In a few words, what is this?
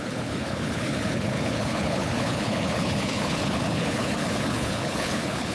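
ocean waves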